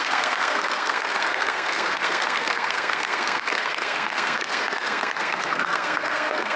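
Many people clapping their hands together in applause, a dense, steady patter of claps.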